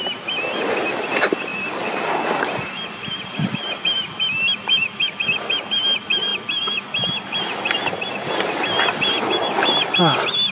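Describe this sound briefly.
Ospreys calling from their nest: a long run of rapid, high whistled chirps, the territorial call given at someone near the nest.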